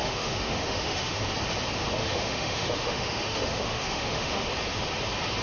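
Steady rumble and hiss inside a Shatabdi Express chair-car coach running at about 130 km/h, heard from within the passenger cabin.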